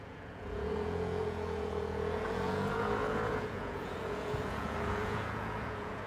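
A motor vehicle's engine hum on the street. It swells about half a second in and holds, with a steady tone that wavers slightly in pitch.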